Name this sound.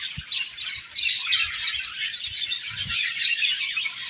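budgerigar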